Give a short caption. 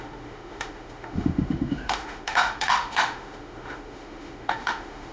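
Kitchenware handling: dishes and utensils clinking and clattering in two busy clusters.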